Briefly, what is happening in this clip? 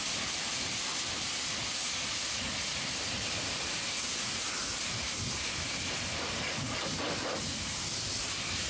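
Harbor Freight 1750 psi electric pressure washer spraying a jet of water onto SeaDek foam deck padding, a steady loud hiss.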